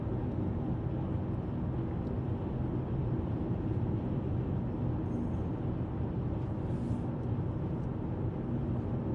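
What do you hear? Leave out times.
Steady road and engine noise heard inside a car's cabin while it cruises at highway speed, a low even drone with a few faint clicks.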